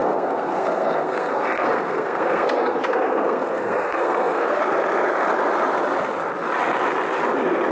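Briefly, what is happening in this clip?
Skateboard rolling on rough asphalt: a steady wheel roar broken by sharp clacks of the board popping and landing, with scraping as it slides and grinds on box edges through a frontside lipslide, a backside five-o, a frontside 180 and a fakie switch five-o revert.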